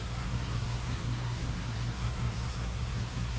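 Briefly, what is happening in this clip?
Steady rushing hiss of a large illuminated fountain's water jets and spray, over a constant low rumble.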